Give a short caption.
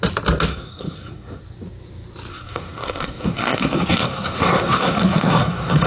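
Latches on a Ridgid wet/dry shop vac's plastic power head clicking open and the head being lifted off its stainless steel drum: a few sharp snaps.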